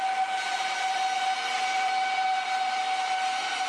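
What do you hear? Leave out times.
Turbofan engines of a C-5 Galaxy transport jet running with a loud, steady whine that rises in pitch early on, holds.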